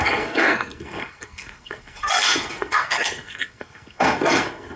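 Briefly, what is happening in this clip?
Spaghetti being slurped off a fork in several short sucking slurps, with a fork clicking against a plate.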